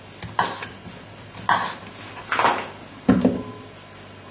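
Knife chopping cooked potatoes on a chopping board, four separate knocks about a second apart.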